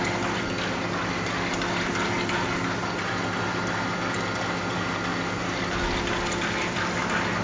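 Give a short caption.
Sinker EDM machine running a cut with a copper electrode into steel under dielectric oil: a steady hum with faint crackling ticks from the spark discharges. The oil over the cut is too shallow, so the sparks flare into fire at the oil surface.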